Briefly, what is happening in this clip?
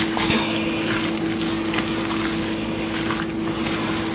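Spatula stirring oil-coated cooked orzo in a stainless steel pot: soft, wet scraping and squelching. A steady low hum runs underneath.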